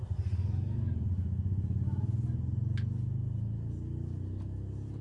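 A low engine rumble that grows louder over the first two seconds or so and then fades, like a motor vehicle passing by, with a small click about three seconds in.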